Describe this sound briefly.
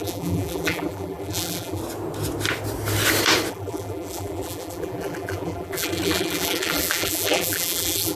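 A sheet of paper rustling and rubbing in irregular bursts as hands fold it and smooth it flat.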